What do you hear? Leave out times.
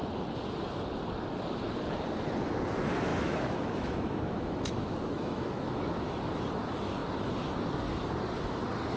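Ocean surf breaking and washing up the beach in a steady wash of noise, with wind buffeting the microphone.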